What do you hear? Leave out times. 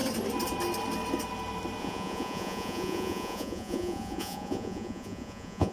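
Cash deposit ATM's internal mechanism running as it processes a deposit and issues the slip.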